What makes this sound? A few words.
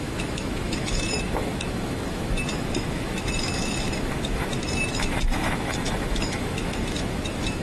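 clicks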